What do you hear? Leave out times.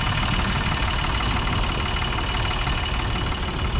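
Ford 4000 tractor's 3.3-litre three-cylinder diesel engine running steadily.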